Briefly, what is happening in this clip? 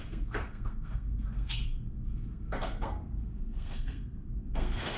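Clothes and fabric rustling and swishing in an irregular string of bursts as laundry is picked up, shaken and sorted by hand, over a steady low hum.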